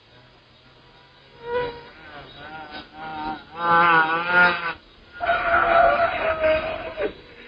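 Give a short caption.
Voice-like wailing and moaning with a wobbling, wavering pitch, in four drawn-out bursts with short gaps between them.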